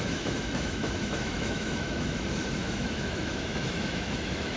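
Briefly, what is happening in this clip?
Wagons of a long mixed freight train rolling past at steady speed, the wheels rumbling over the rails without a break, with a thin steady whine above the rumble.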